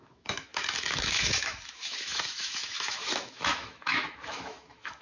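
Tarot cards being shuffled by hand: a dense run of rapid card flicks lasting about a second, then several separate snaps and slides of cards.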